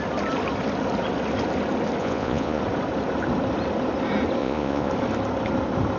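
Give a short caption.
The Wollondilly River in flood, running several metres above normal: a steady rush of fast-flowing brown water below the rocks.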